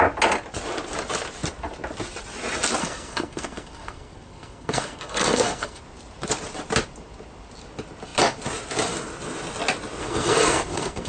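Hands handling a corrugated cardboard shipping box: irregular rustles, scrapes and taps on the cardboard, with a flap being pulled open near the end.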